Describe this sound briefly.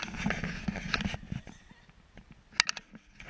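Handling noise on an action camera set on the grass.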